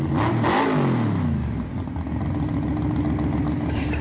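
Custom Chevrolet C10 pickup's tuned engine blipped once, the pitch rising and then falling back within the first second or so, then settling to a steady idle.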